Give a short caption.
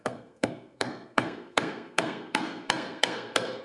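Chisel being tapped with a mallet to square the rounded corner of a routed dovetail groove in a cherry panel.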